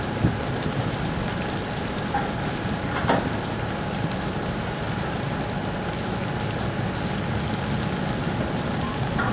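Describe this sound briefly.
Steady hiss of rain over the low hum and faint steady whine of a car ferry's machinery as it comes alongside the quay.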